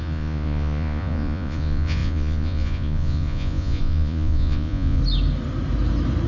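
Steady low rumble of road traffic, with a few faint clicks and one short, high falling chirp about four and a half seconds in.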